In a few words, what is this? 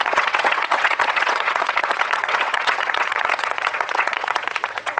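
applause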